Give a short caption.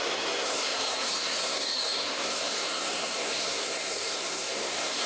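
Table saw cutting through a sheet of plywood, the blade sawing steadily through the wood with the motor running.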